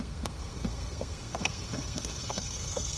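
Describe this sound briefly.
Summer insects outdoors.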